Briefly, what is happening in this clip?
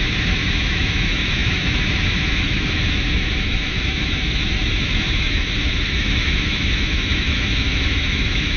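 Motorcycle riding at speed, heard as steady, loud wind rushing over the bike-mounted camera's microphone, with the rumble of the engine and tyres underneath.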